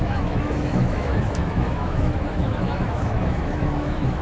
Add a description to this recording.
Beach bar, summer, early evening, Brighton.